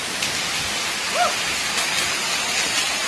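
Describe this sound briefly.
Heavy hail and rain pelting down in a strong wind, a dense steady hiss.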